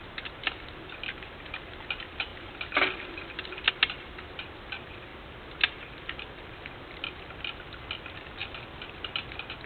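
Raccoon feeding at a sunflower-seed bird feeder, heard through a trail camera's microphone: faint, irregular small clicks and cracks, a few a second, from seeds and the feeder being handled. One louder clack with a brief ring comes about two and a half seconds in.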